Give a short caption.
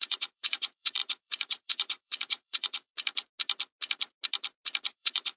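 Stopwatch ticking.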